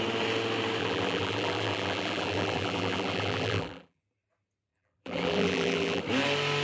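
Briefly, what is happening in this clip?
Electric mixer-grinder motor running steadily as it churns cream in its jar, with lumps of butter forming.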